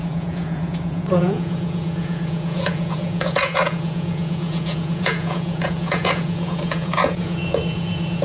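Kitchen knife chopping raw yam on a chopping board: a series of sharp knocks as the blade goes through and hits the board, most of them between about two and a half and seven and a half seconds in, over a steady low hum.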